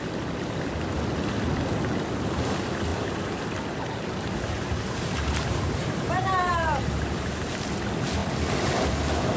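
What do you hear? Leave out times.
Ocean surf washing and breaking against rocky shore in a continuous rushing wash.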